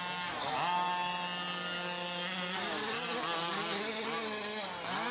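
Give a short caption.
Small two-stroke petrol engines of 1/5-scale RC cars racing, revving up and dropping back again and again as they speed up and brake around the track.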